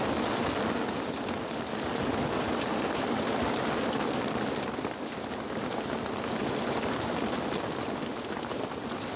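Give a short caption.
Heavy hail falling in a thunderstorm.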